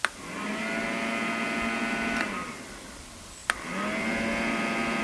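Small fan motor of a Petacc electric bee smoker, powered by four AA batteries, run twice by its push-button for about two seconds each: a click, then a steady hum that spins up, holds while the button is held, and winds down on release. Not a real loud motor or fan.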